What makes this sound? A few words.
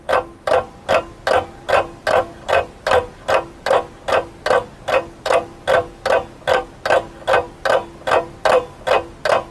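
ticking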